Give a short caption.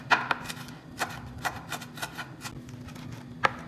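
Kitchen knife chopping green bell pepper and red onion on a hard cutting board.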